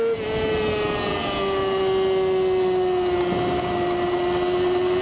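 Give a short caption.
Middleweight supersport race motorcycle engine at high revs under acceleration.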